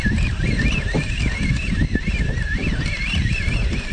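Boat engine running under way, with wind buffeting the microphone and a high whine that wavers up and down in pitch about twice a second.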